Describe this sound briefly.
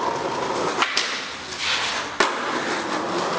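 Skateboard wheels rolling over rough asphalt in several long passes, each swelling up and fading away, with a few sharp clacks of the board as it pops or lands.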